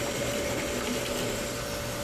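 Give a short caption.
N-scale model tram running along the track.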